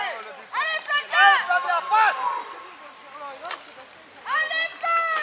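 High-pitched voices shouting and calling out in bursts, typical of spectators cheering on riders, with a single sharp click a little after three and a half seconds in.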